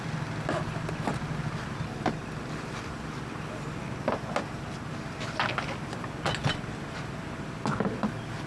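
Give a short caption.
Camping gear set down piece by piece on a camp table: a string of sharp, irregular clicks and knocks of metal and hard plastic items, over a steady low background hum.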